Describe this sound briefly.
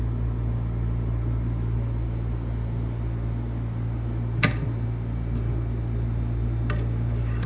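A steady low mechanical hum, like a household appliance running.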